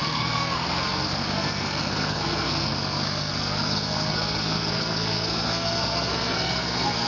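Tractor engine running at a steady pitch, without revving.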